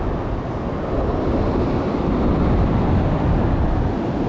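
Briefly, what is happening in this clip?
Sea surf breaking and washing against a rocky shore, a continuous loud rush, with wind buffeting the microphone.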